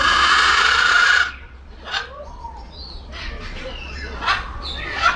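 Macaw giving one loud, harsh screech lasting over a second, followed by quieter short squawks and chirps.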